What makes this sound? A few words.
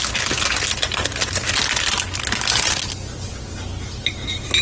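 food packaging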